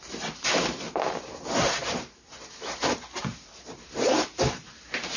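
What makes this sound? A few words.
insulation cutting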